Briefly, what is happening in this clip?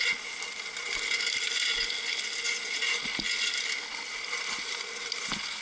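Drift trike rolling fast downhill on asphalt: a steady hiss of wheels and rushing air.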